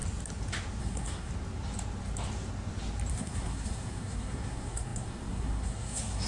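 Computer keyboard typing: scattered keystrokes with a quick run of keys about three seconds in, over a steady low hum.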